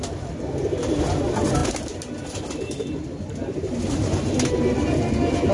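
Many domestic pigeons cooing at once in a crowded loft, a continuous chorus of low, overlapping coos.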